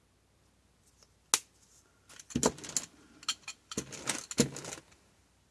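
Hard clicks and clattering of small craft tools handled on a worktable, as a paint dauber is set aside and a small rubber brayer is picked up: one sharp click, then two short bursts of clatter, and a last click near the end.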